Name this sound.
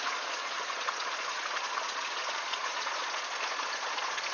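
stream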